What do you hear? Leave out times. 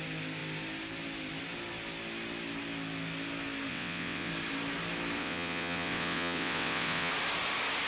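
Twin supercharged engines of a Super Modified pulling tractor at full throttle under the load of a weight-transfer sled, rising in pitch and growing louder.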